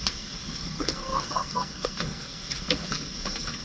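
Chickens clucking faintly: a short run of low clucks a little past a second in, among scattered small clicks.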